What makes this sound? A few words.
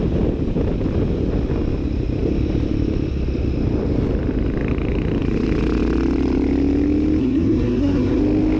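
motorcycle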